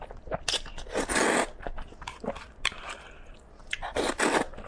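Close-miked eating sounds: a person biting and chewing food. There are two longer noisy bursts about three seconds apart, with short clicks in between.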